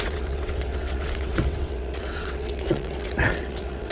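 Light knocks and rustles of plastic-packaged toys being picked up and set down on a desk, a few separate clicks about a second apart over a low steady hum.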